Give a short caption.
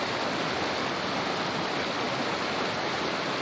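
Small creek babbling and rushing steadily, an even wash of running water with no change in level.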